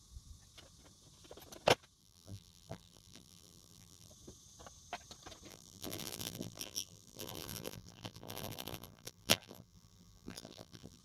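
Metal parts knocking and clinking on a steel mower deck as a spindle and pulleys are fitted, with two sharp knocks about two seconds in and a little before the end. Around the middle come two stretches of rapid clicking from a ratchet wrench tightening the spindle hardware.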